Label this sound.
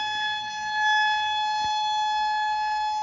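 siren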